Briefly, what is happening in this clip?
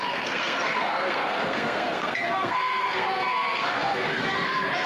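Basketball dribbled on a hardwood gym floor amid the steady chatter of a gym crowd.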